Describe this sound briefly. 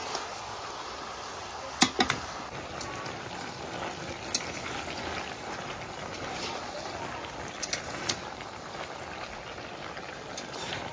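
Chicken curry sizzling and simmering in an iron kadai, a steady hiss, with a metal spatula clinking and scraping against the pan several times as the pieces are stirred.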